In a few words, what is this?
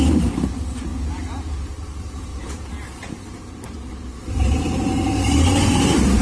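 truck engine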